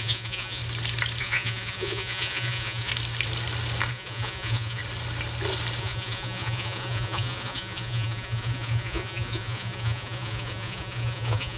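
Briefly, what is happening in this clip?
Sliced onions sizzling as they fry in hot ghee and oil in a pan, over a steady low hum.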